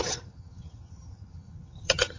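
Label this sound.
rice washing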